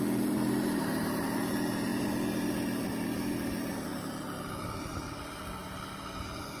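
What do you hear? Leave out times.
Simulated piston warbird engine sound from an MrRCsound 4.1 sound module, played through the speaker in an electric RC P-47 model, running steadily at idle.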